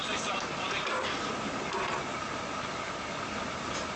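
Bang & Olufsen Beosound 9000 CD changer's carriage mechanism driving the lit disc clamp along its row of discs to the next position, heard faintly with a few short clicks in the first two seconds.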